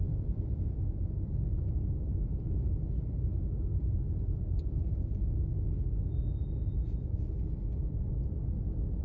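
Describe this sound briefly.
Steady low road rumble of a moving car, engine and tyres, heard from inside the cabin, with a few faint ticks.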